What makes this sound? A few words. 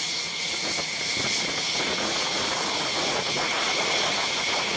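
jet engine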